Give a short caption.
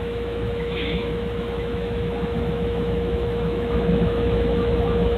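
A faint, steady single tone, a constant hum at one mid pitch, over low hiss on a quiet broadcast line.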